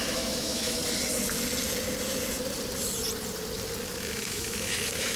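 A steady, low droning tone under a faint hiss, with scattered soft crackles and one sharp click about four and a half seconds in.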